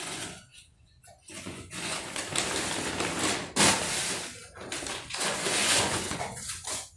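Large sheet of brown paper crinkling and rustling as a toddler grabs and pulls at it, in irregular surges that are loudest about three and a half seconds in.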